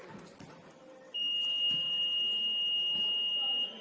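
Gym scoreboard buzzer sounding one long, steady, high-pitched tone, starting about a second in and lasting about two and a half seconds before cutting off.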